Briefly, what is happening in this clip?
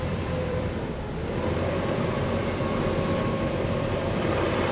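Gas-powered leaf blower engine running just outside the bus, heard through the door, as it is blown along the door seam to find a whistling air leak.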